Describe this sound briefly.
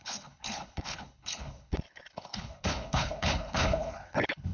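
Hand tools clicking and clinking against a Kawasaki Brute Force 750's front brake caliper as it is refitted with new pads.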